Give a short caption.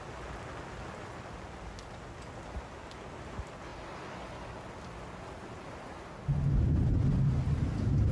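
Steady rain falling on a lawn and patio.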